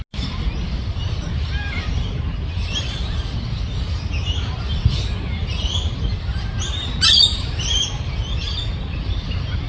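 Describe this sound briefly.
Small birds chirping and calling in short, repeated notes.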